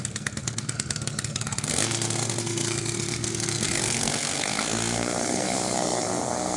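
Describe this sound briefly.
Junior dragster engines running.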